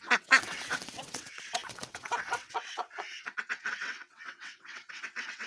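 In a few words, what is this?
duck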